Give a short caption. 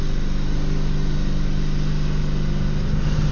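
Small motor boat's engine running steadily under way, heard from the helm over a steady hiss.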